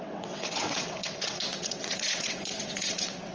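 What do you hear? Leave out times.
Small plastic-foil food sachets crinkling in the hands and being torn open.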